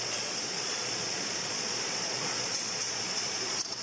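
Steady rushing background noise with a low hum under it, dipping briefly near the end.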